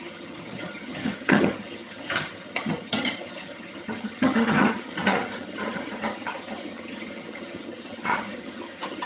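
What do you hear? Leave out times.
Steady running water from an aquarium water change.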